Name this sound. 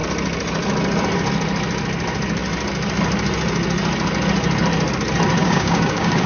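road roller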